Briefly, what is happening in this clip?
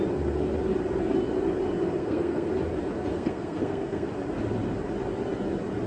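Steady road noise inside a moving car: the low rumble of tyres and engine heard from the cabin.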